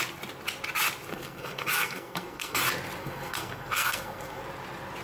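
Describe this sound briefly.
Apple being peeled with a Y-shaped vegetable peeler.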